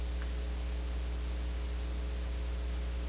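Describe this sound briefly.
Steady electrical mains hum picked up by the nest-box camera's audio: a constant low drone with a few fixed higher tones over an even hiss.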